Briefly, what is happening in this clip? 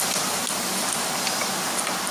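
Small, sharp plastic clicks and taps as wire connectors are handled and pushed onto the pin headers of a 3D printer's mainboard.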